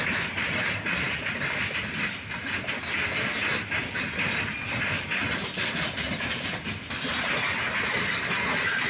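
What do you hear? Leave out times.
Freight train of flat wagons rolling past, a steady rumble of steel wheels on the rails with a rapid run of clicks as the wheels pass over rail joints.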